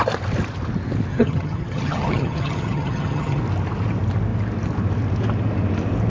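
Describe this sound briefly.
Wind buffeting the microphone over a steady low engine hum from a boat on the water.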